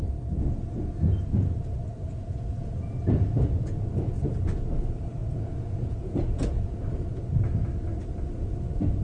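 Cabin noise of a limited express electric train heard from inside a passenger car: a steady low rumble with a faint constant hum and occasional short knocks and rattles.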